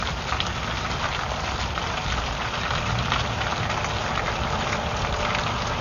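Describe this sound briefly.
Hooves of a large herd of elk walking on pavement: a steady, dense clatter of many small clicks.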